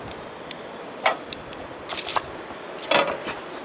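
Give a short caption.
Camp cookware handled on a tailgate table: a series of light clicks and knocks from a knife, pans and utensils.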